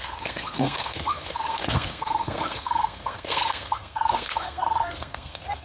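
White-breasted waterhen giving short, repeated calls, about two to three a second, over the rustle of vegetation being pushed through, with a couple of sharp knocks near the start.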